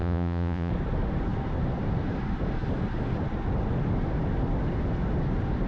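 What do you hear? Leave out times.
Steady wind noise buffeting the microphone of a cyclist riding at speed, a dense low rush that never lets up.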